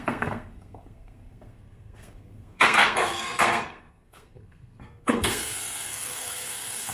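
Tyre changer's pneumatic system hissing steadily for about two seconds and cutting off sharply near the end, as the turntable clamps let go of the wheel. Before that there is a shorter, louder rush of noise about three seconds in and a light clatter at the start.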